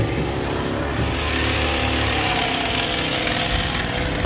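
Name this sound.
ladder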